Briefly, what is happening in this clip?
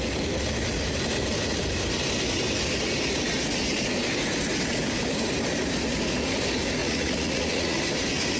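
CSX mixed freight train's cars, tank cars and covered hoppers, rolling past close by: a loud, steady noise of steel wheels running on the rails that goes on without a break.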